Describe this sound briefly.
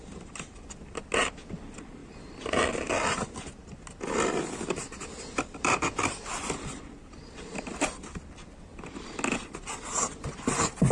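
Hand work on a leather knife sheath with a small pointed tool.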